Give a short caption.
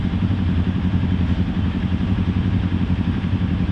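Kawasaki Ninja 400's parallel-twin engine running at a steady, unchanging pitch with no revving.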